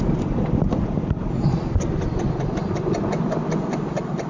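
Wind buffeting the microphone over the wash of surf, the low rumble easing about three seconds in. A run of quick, light clicks, several a second, starts about two seconds in.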